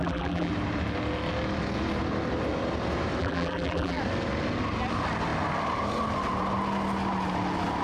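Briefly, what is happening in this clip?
A pack of Ford Crown Victoria race cars with V8 engines running laps on a dirt oval. Several engines sound at once, their pitch rising and falling as the cars accelerate and pass.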